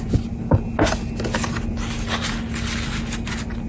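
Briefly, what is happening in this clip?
Paper and card being handled in a handmade junk journal: soft rustling and sliding as a vintage postcard is lifted out of a page and put back.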